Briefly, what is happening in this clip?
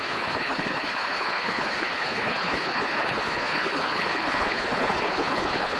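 Biplane engine running steadily in flight, under a constant rush of wind past the wing.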